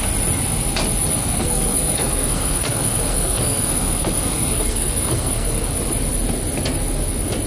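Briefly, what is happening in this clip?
Steady roar of aircraft noise on the apron with a constant high-pitched whine, and a few scattered footfalls on the metal boarding stairs.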